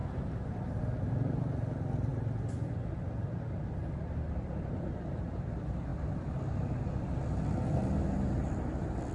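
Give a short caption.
Hino RN285 coach buses' diesel engines rumbling past one after another in a convoy, with traffic noise.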